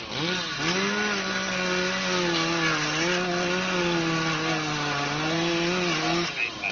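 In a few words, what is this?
chainsaw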